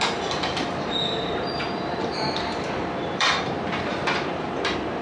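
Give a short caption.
A spoon clinking and scraping against a ceramic plate while scooping curry and rice.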